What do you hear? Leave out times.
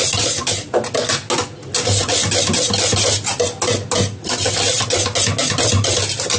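Wire whisk beating thickened custard cream in an aluminium saucepan.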